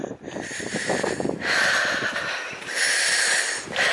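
A person's breathing close to the microphone: two long breathy exhalations in the second half, after a few faint steps on a gravel farm track in the first second or so.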